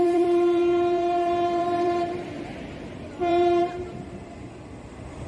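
Indian Railways electric locomotive's horn: one long blast of nearly three seconds, then a short blast about three and a half seconds in. Under it, the passenger coaches rumble past on the rails.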